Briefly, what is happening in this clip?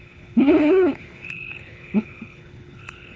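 Goats calling in the kidding pen, from a doe in labour and her newborn kid.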